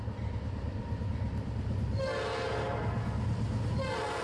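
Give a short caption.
Norfolk Southern diesel freight locomotives sounding their multi-tone air horn in three long blasts, a warning for the grade crossing.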